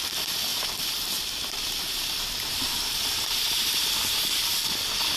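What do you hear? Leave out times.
Campfire crackling.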